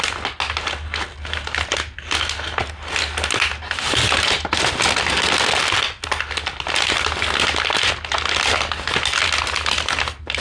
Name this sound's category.
Sound effects > Objects / House appliances